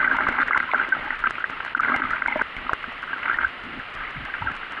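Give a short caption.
Paddle strokes and water moving around a Red Paddle Co 12'6" Explorer inflatable stand-up paddleboard on a calm river. It is sped up eightfold with the video, so it comes as a fast, high chatter of water with many small clicks.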